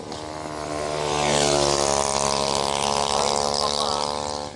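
Motorcycle engines passing at speed: a steady engine drone that swells to its loudest about two seconds in, with its pitch sinking slightly as the bikes go by, and drops away near the end.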